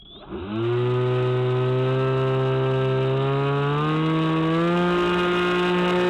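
Brushless electric motor and air propeller of an Aquacraft Swamp Dawg RC airboat, heard from a camera mounted on the boat. About half a second in it spins up with a steeply rising whine, then runs at high throttle with a steady, loud buzzing drone that steps up in pitch twice, around four and five seconds in.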